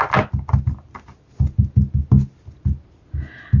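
A deck of tarot cards being shuffled and cut by hand: a brief burst of card noise at the start, then a quick run of soft taps and slaps.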